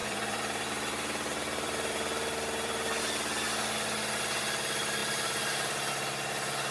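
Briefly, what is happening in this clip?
Log band sawmill running steadily, its machinery making a constant hum that does not let up or change.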